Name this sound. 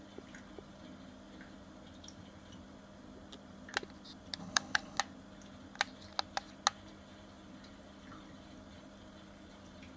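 clicks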